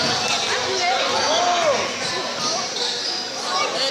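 Basketball being dribbled on a gym floor during a game, with spectators talking and calling out.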